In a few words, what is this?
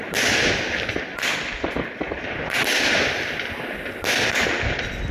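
firework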